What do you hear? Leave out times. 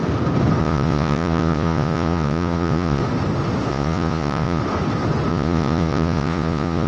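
Motorcycle riding at a steady speed on an open road: an unbroken rush of engine, tyre and wind noise, with a thin steady whine above it.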